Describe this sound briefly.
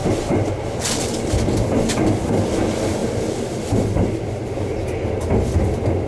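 Inside a 285 series Sunrise Express sleeper train pulling out: a steady low running hum with scattered knocks and clicks from the car body and wheels.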